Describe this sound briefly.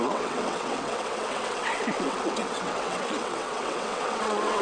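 Honeybees buzzing over an open hive: a steady hum of the colony with individual bees flying past close by, their pitch wandering up and down. A few light clicks of a hive tool working the wooden frames.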